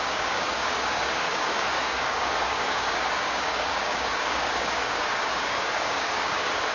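Steady hiss of a burning pile of ammonium dichromate, the sound of nitrogen and water vapour escaping as it decomposes into chromium oxide ash.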